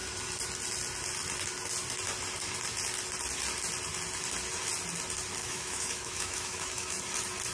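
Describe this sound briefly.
Stick-welding arc from a 3.2 mm electrode burning continuously at full amperage: a steady, even crackle and sizzle, with a faint steady hum beneath it.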